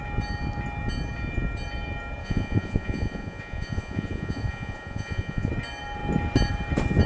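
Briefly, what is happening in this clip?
Railroad crossing bell dinging steadily while a commuter train's diesel locomotive approaches.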